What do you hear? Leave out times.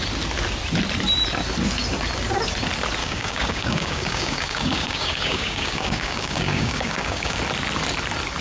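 Wild boars feeding on scattered maize.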